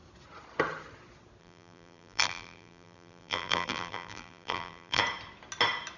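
Kitchen dishes and utensils knocking and clinking, about eight sharp knocks, some with a short ringing tone. They come faster in the second half.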